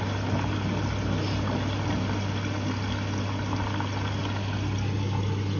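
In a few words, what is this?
washing machine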